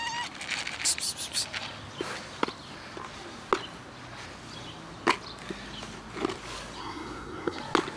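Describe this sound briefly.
Stray cats meowing.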